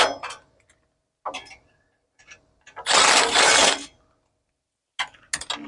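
Metal hand-tool sounds: an Allen wrench clinking and scraping on the exhaust header's 6 mm bolts as they are backed out of the manifold one by one. It comes in a few short bursts, the longest about three seconds in, with light clicks near the end.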